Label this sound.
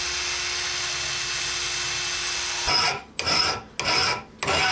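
wire brush drill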